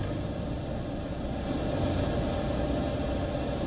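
Steady low hum with an even hiss over it, without any distinct events.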